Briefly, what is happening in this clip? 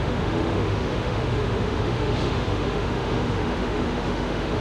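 Steady hiss with a low hum of room noise, no voices.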